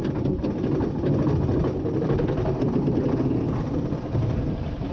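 Zamperla family roller coaster train rolling along its track: a steady rumble from the wheels with a run of rattling clicks.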